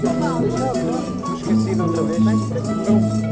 jantar em Trás-os-Montes
Portugal, 27 August 2010